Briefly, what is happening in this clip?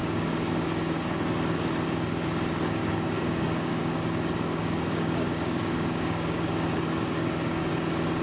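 Single-engine propeller plane's engine and propeller droning steadily in flight, heard from inside the cockpit, the engine speed holding constant throughout.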